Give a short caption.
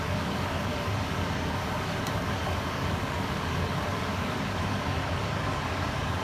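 Cola-braised pork ribs bubbling and sizzling in a wok as the sauce reduces over high heat, over a steady rushing noise.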